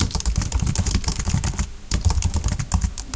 computer keyboard typing
writer, keystroke, key, type, hacking, laptop, business, computer, office, typing, keys, clicking, keyboard